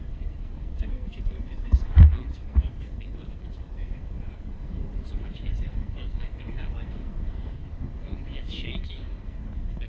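Wind buffeting a GoPro's microphone, a steady low rumble throughout, with a loud thump about two seconds in.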